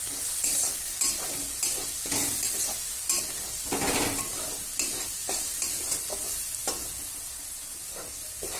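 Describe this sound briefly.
Garlic paste and a dried red chilli sizzling in hot mustard oil in a metal kadai, while a spatula stirs and scrapes the pan bottom in frequent sharp clicks.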